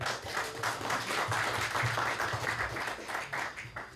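Audience applauding, a dense patter of many hands clapping that dies down near the end.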